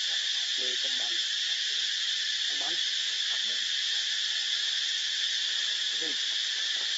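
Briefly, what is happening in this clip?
Steady high-pitched chorus of insects droning in the trees.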